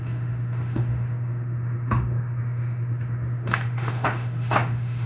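A picture book being opened and its page turned by hand: a few short paper rustles and taps, spread through, over a low steady hum.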